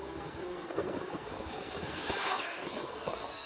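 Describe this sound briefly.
Electric Kyosho Inferno NEO 3.0 VE RC buggy, running a Surpass Hobby 4076 2000kv brushless motor on 6S, making a flat-out speed pass.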